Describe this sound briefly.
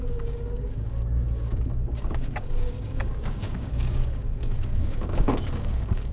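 Jeep Wrangler TJ crawling slowly off-road: a steady low engine rumble.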